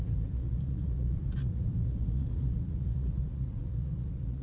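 Chevrolet Onix 1.0's engine and tyre noise heard inside the cabin while cruising at around 40–45 km/h: a steady low rumble.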